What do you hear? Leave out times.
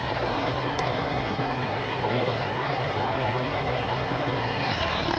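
Nuffield 460 tractor engine running steadily while pulling a loaded manure spreader.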